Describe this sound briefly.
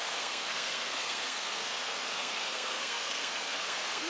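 Waterfall: a steady rush of water falling over rock and running down a rocky stream.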